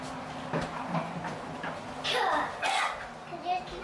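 Short, indistinct voice sounds from a young child and an adult, with one sharp, loud burst nearly three seconds in.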